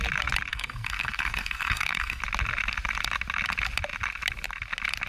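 Noise of a mountain bike being ridden: wind rumble on the microphone with a dense run of irregular clicks and rattles.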